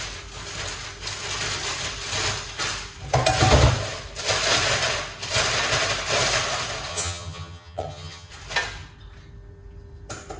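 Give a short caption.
Kitchen handling noise.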